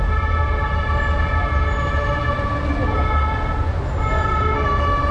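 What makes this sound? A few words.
siren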